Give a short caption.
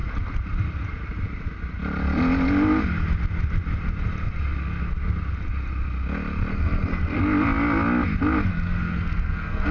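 An engine running, most likely a motorcycle's, its pitch rising and falling several times over a constant low rumble.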